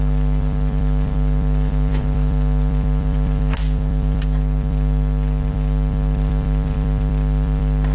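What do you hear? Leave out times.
Steady low electrical hum, with a few sharp clicks scattered at irregular, slow intervals, likely from the homemade Geiger counter's small speaker as it counts.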